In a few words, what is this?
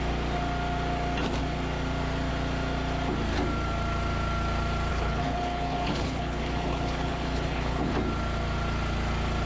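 wood splitter engine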